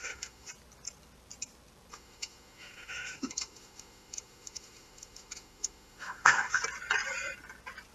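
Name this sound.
sauce packet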